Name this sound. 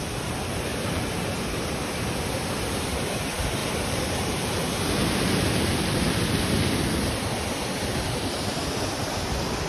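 waterfall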